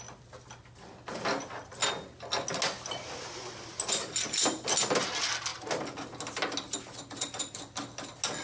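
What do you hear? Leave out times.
Hand ratchet clicking in irregular runs, with metal clinks and knocks, as a bearing puller clamped on a CVT secondary pulley shaft is worked to draw the bearing off.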